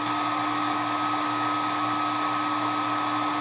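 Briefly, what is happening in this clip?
Algolaser DIY kit 5 W diode laser engraver running while it cuts 2.5 mm plywood.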